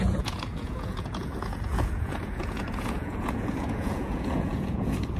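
Street ambience with rustling and small knocks from bags and a hand-held phone carried while walking: a steady murmur of noise with scattered clicks.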